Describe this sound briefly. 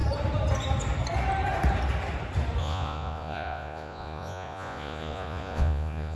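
A basketball bouncing on a hardwood gym floor during play, with sharp thuds at intervals. Players' voices echo in a large indoor sports hall.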